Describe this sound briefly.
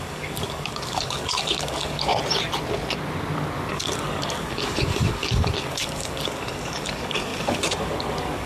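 A man biting and chewing chicken-innards adobo with rice: irregular moist mouth clicks and crunchy bites, with no talk.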